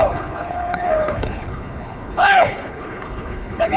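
Baseball players' long, drawn-out shouted calls during infield fielding practice, with one loud rising-and-falling shout about two and a half seconds in. Scattered sharp knocks of the ball are heard between the calls.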